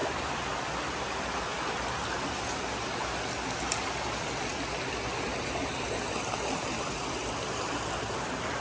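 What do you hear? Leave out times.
Steady rushing of a shallow stream flowing over rocks in a narrow sandstone gorge.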